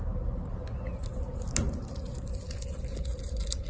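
Guinea pig chewing a leafy green, faint small crunching clicks, with one sharper click a little under two seconds in.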